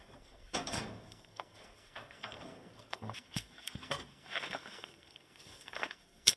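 Wrench clinking and scraping on a tractor's oil filter, with irregular knocks and rustling from the work under the engine. Near the end comes one sharp click, the loudest sound.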